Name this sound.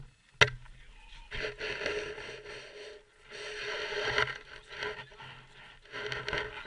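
fishing reel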